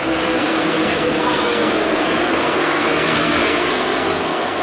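A pack of 1000 cc superbikes accelerating hard away from a race start, several engines revving at once with pitches rising and overlapping.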